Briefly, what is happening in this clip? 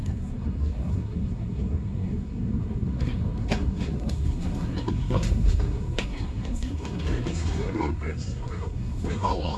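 Double-decker tour bus driving along a road, heard from on board: a steady low engine and road rumble, with a couple of brief knocks.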